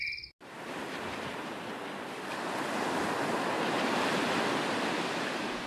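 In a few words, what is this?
birds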